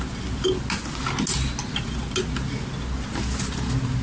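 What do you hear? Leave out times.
Sewing machine stitching a zipper onto a fabric strip.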